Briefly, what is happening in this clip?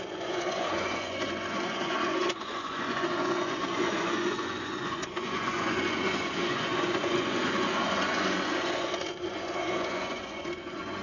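Clockwork mechanism of a vintage tin-plate wind-up toy circuit running steadily, its gears whirring and the toy train and car rattling over the tin track, with occasional clicks.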